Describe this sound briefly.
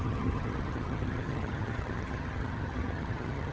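Street traffic: a car driving past on the road.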